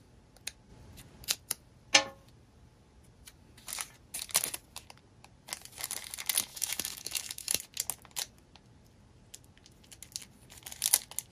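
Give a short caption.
Packaging handled by hand: crinkling, rustling and tearing between scattered clicks and taps.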